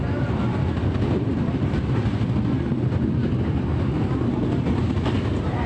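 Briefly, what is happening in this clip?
Passenger train running at speed, heard from inside a coach by a barred window: a loud, steady rumble of the wheels on the rails with faint irregular clicks.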